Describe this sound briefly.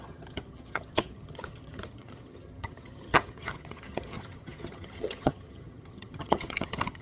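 A hamster rummaging and burrowing in torn toilet-paper bedding.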